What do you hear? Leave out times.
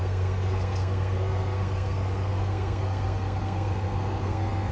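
Dennis Trident double-decker bus heard from inside the saloon, its diesel engine pulling with a steady deep drone over road noise.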